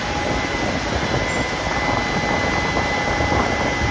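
Yokohama Municipal Subway 3000R-series train pulling to a stop at an underground platform: a steady low rumble with a thin, steady high whine over it.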